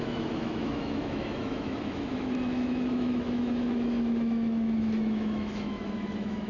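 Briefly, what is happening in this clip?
Volvo Olympian double-decker bus's engine and transmission working hard, heard from inside the passenger saloon.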